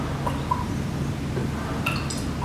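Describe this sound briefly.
Distilled water squirted from a squeezy wash bottle into a sample container in small, faint drips and splashes at irregular intervals, topping the sample up towards 100 ml. A steady low hum runs underneath.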